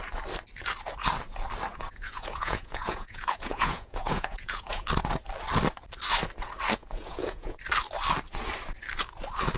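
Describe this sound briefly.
Frozen foam ice cubes being bitten and chewed.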